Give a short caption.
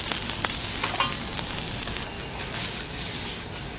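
Korean beef sirloin steak sizzling on a hot steel teppanyaki griddle.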